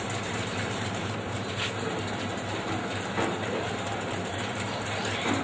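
Steady room noise of a crowded hall as people file through, with no distinct events.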